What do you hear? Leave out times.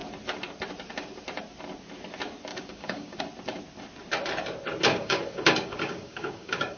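Nut driver working a nut loose on a dryer's sheet-metal control panel bracket.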